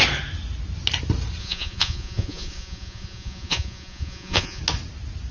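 Handheld pin-type moisture meter being handled and pressed into a dry wooden stump: a scattering of short, sharp clicks and taps, the loudest about four and a half seconds in, over a low steady hum.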